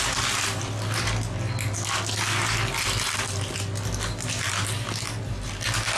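Compost of dried banana leaves rustling and crunching as gloved hands scoop it from a black plastic sack into clear plastic bags, the plastic crinkling with it, in irregular bursts.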